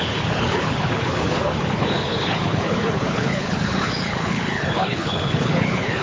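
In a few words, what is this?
traffic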